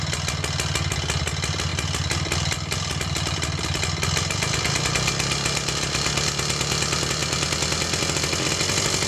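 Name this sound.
small engine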